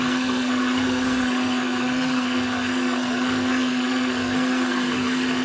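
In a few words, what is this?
blender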